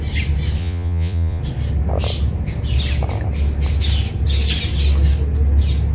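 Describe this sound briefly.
Sulcata tortoise chewing salad, a rapid, irregular run of short crunching clicks over a steady low hum.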